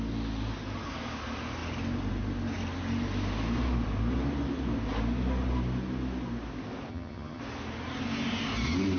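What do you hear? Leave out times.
Nissan GT-R R35's twin-turbo V6 running as the car rolls slowly past.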